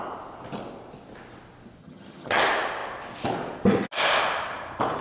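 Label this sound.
softball bat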